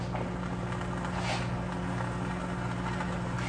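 A low steady hum, with a soft brief rustle about one and a half seconds in.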